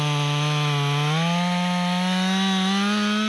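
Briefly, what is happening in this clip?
Gas chainsaw at full throttle cutting through a pine trunk. Its pitch sags briefly under load a few times as the chain bites.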